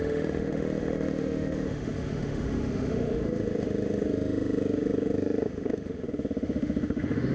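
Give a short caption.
Suzuki DR-Z250's single-cylinder four-stroke engine running at road speed, the revs climbing and falling through several gear changes.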